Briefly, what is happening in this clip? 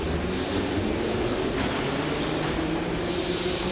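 Moscow Metro train pulling out of the station and accelerating: its traction motors whine in several tones that rise steadily in pitch over a running rumble.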